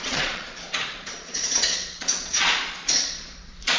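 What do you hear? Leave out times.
Keys and door lock rattling and clicking in irregular bursts as a hotel room door is being unlocked, over a faint steady low hum.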